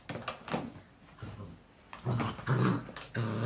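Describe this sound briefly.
Gordon setter puppies growling.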